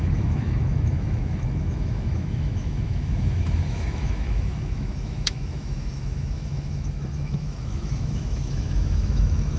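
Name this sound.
car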